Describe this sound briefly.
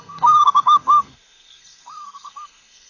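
Zebra dove (perkutut) cooing.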